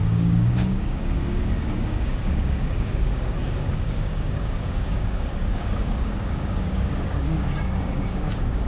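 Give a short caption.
A motor vehicle's engine running steadily nearby.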